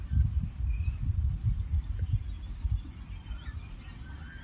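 Crickets chirping steadily, over faint, irregular low knocks and rumble that die down after about three seconds.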